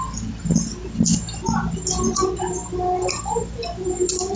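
Scattered sharp clicks and wet mouth smacks of close-up chewing, with lettuce leaves torn and pinched by hand. A faint steady high tone runs underneath.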